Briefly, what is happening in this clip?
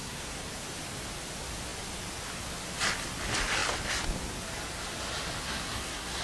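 A steady low hiss of background noise.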